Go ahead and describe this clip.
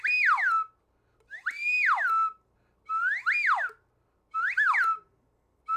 Sound effects > Objects / House appliances
A slide whistle up and down.